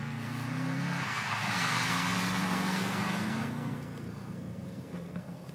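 A car's engine revving hard as the car slides sideways across snow and passes close by. A rush of tyre and snow-spray noise swells in the middle, then the engine note falls away as the car moves off.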